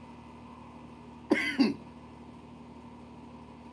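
A man's short vocal sound, a throat-clearing-like noise in two quick parts about one and a half seconds in, over a faint steady hum.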